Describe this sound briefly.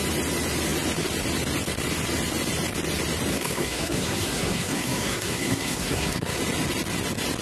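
UH-60 Black Hawk helicopter running in flight: loud, steady rotor and engine noise with wind rushing over the microphone and a constant high whine.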